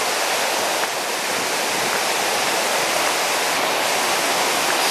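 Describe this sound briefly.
East Lyn River rushing and tumbling over boulders and rapids: a steady, loud roar of white water, shifting suddenly in loudness a few times.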